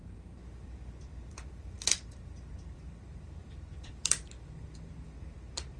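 Small plastic bags of resin diamond-painting drills being handled: a few faint clicks and crinkles, with two sharper ones about one and a half and four seconds in.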